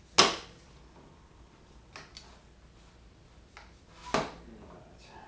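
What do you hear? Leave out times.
A few separate sharp knocks and clunks of a PVC pipe and miter saw parts being handled.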